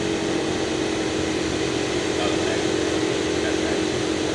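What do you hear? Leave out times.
Lake Amphibian's pylon-mounted pusher engine and propeller droning steadily, heard inside the cabin at a low power setting during a descent to a water landing.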